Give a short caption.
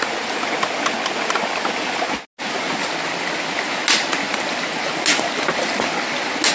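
Machete blade striking and trimming a bamboo pole: sharp irregular knocks.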